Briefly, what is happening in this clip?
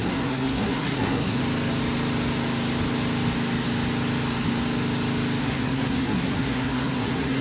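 Lawn mower engine running steadily.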